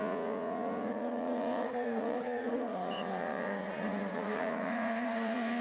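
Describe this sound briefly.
Group A hatchback race car's engine at full throttle up a hillclimb.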